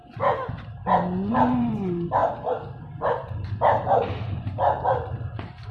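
A dog barking repeatedly, about once a second, some barks coming in quick pairs.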